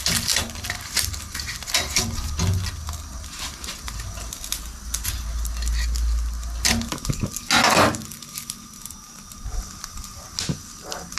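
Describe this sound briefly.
Metal tongs clicking and scraping on a wire grill rack over a gas burner's low rumble as onions and ginger are charred.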